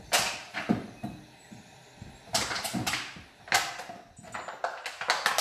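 Empty plastic bottle crunching and crackling in a Kelpie's jaws as she bites and shakes it, in short bursts with a quick run of crunches near the end.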